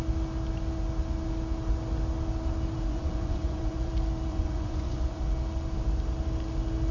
Wind farm: a rotating humming generator in the green environment, cycles of birds, weather, distance; audio stream, Bernau bei Berlin, Germany - The becalmed drone continues with twangs and owls
There is light rustling in the leaves very close to the mics. Again unknown - maybe mice.